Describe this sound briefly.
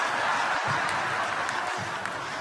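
Congregation laughing together.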